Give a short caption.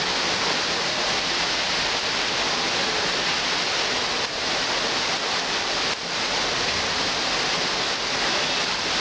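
Heavy rain pouring steadily onto tree foliage: a dense, even hiss that holds at one level throughout.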